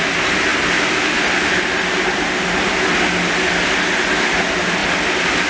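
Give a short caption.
Paris Métro train running past the platform: a steady, loud rush of train noise with a faint hum beneath it.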